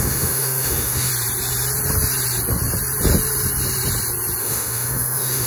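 Angle grinder running steadily with a brass wire cup brush spinning freely, a constant motor hum and high whine. Two brief knocks, just after the start and about three seconds in.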